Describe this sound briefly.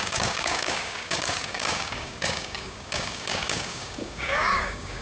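A bank of Roman candles firing a rapid string of sharp pops as each tube ejects its stars.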